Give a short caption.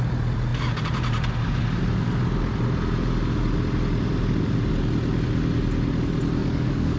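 Superbike engine running hard at highway speed with steady wind rush over the helmet camera.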